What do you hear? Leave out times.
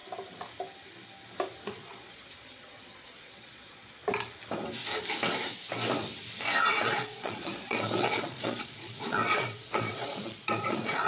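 A flat spatula scraping and stirring onion paste and chili powder around a coated kadai, over the faint sizzle of frying. It goes in spells.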